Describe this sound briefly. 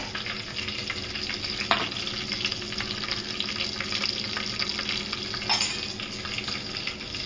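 Curry leaves, fennel seeds, mustard seeds and urad dal sizzling steadily in hot sesame oil in a stainless steel pan, with a few sharp clicks and pops scattered through.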